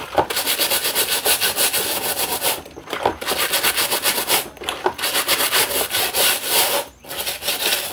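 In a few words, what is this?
scrub brush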